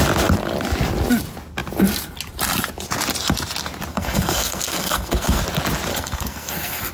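A cat moving about on a cardboard scratcher inside a wire pen: crumpled paper rustles in the first second, then scattered light taps and knocks.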